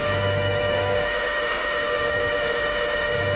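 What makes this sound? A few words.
log splitter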